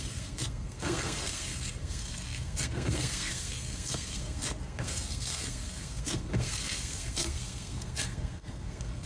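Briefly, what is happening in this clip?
Fingers poking, squishing and pulling apart a fluffy blue slime with small beads in it, giving irregular soft squishes and short crackly pops, several of them sharp and loud, over a steady low hum.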